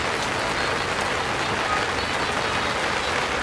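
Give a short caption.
Steady rain falling and pattering on surfaces, with a few sharper drop hits scattered through it.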